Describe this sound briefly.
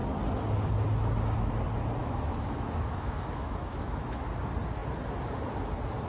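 Steady low rumble of distant city traffic.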